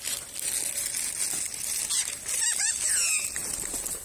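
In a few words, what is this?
bird wings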